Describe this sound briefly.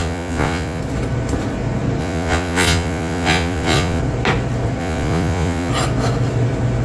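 Kitchen knife knocking on a plastic cutting board in irregular, separate clicks as a thin egg omelette is sliced into strips.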